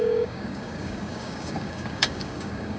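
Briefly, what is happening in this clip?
Phone ringback tone from a mobile phone's speaker.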